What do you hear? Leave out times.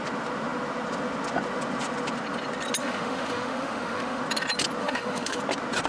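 Arc welding on steel plate.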